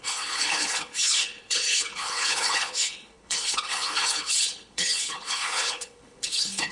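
Offset spatula cutting through set milk curd in a stainless steel pot, its metal blade scraping along the pot in a run of strokes, about one a second, as the curd is cut into columns.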